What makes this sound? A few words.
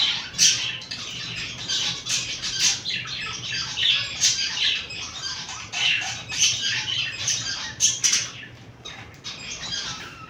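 budgie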